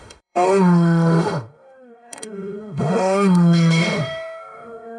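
Male lion roaring: two long, loud calls about two seconds apart, each rising and then falling in pitch.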